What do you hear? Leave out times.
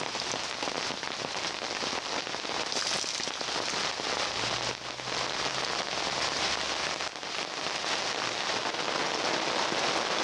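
Heavy rain falling on gravel and on the tent fly overhead, with many close drops striking the fabric.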